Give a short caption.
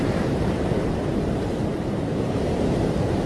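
Ocean surf.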